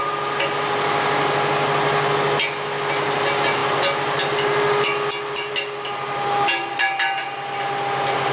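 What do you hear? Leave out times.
Small pellet-making machine running steadily with an even motor hum.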